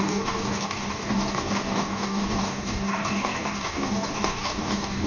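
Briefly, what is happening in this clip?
Omega 81151 boar-bristle shaving brush working shaving soap into a lather: a steady wet, crackly swishing.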